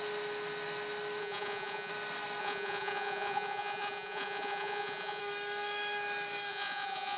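Table-mounted router running with a 3/4-inch round-nose bit cutting a stopped finger groove into a strip of wood fed along the fence. A steady whine that dips slightly in pitch about two and a half seconds in.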